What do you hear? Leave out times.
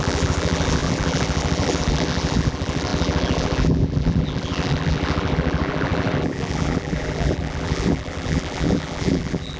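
Street noise heard from a moving vehicle: heavy wind buffeting on the microphone over a running engine, with a few short horn toots.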